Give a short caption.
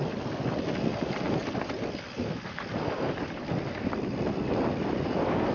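Wind buffeting the microphone and tyres rolling over a dry dirt trail as a mountain bike descends, with many small knocks and rattles from the bike over the bumps.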